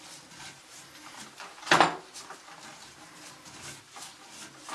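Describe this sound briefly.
Hard plastic toilet-tank parts clicking and knocking against the porcelain tank as a hand works at the fill valve.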